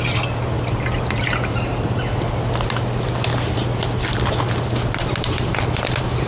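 Water poured from a plastic bottle into a stainless steel cup, a short trickle right at the start, followed by scattered sharp clicks and ticks, several in quick succession a little after five seconds in, over a low steady hum.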